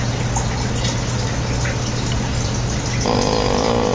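Multimeter continuity tester buzzing once for about a second near the end, a steady flat buzz that signals the probes are touching two points joined by the same trace. Before it, only a low steady hum.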